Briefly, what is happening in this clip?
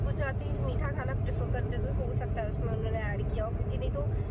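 Steady road and engine rumble inside a moving car's cabin, with voices talking over it.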